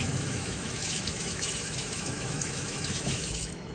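Water running from a kitchen faucet into the sink while she washes up, shut off abruptly near the end.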